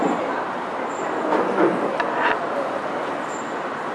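Busy outdoor café ambience: a steady wash of traffic noise and distant chatter, with a few light clicks and faint high chirps.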